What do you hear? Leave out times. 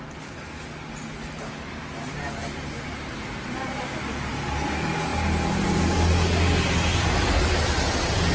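Road traffic passing on a town street.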